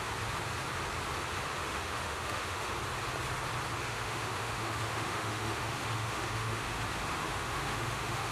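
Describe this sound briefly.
Steady hiss with a low hum underneath, unchanging throughout.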